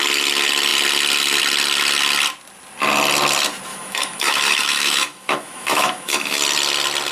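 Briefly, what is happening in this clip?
Half-inch bowl gouge cutting glued-up walnut blocks spinning on a wood lathe at about a thousand RPM.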